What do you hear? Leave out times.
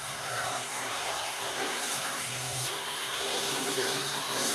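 Electric angle grinder with a soft flap disc, sanding cured epoxy squeeze-out off a fibreglassed wooden hull. It makes a steady motor whine under a grinding rasp, and the pitch wavers slightly as the disc bears on the surface.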